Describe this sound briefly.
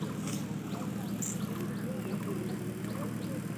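Murmur of a large outdoor crowd with scattered distant voices over a steady low rumble, with small high chirps here and there.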